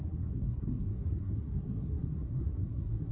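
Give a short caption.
Cabin noise of a Boeing 737-900 on its takeoff roll, heard from a window seat over the wing: its CFM56 engines at takeoff thrust and the wheels on the runway make a heavy, steady low rumble. A faint steady whine sits above it.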